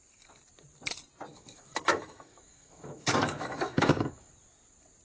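Knocks and clattering thumps in an aluminum jon boat as a freshly caught bass is handled, a few single knocks first and a louder, denser bout of clatter about three to four seconds in. A steady high insect drone runs underneath.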